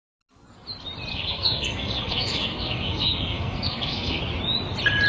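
Songbirds chirping and twittering in quick, overlapping calls over a faint outdoor hiss, fading in about half a second in. A steady high chime-like note begins near the end.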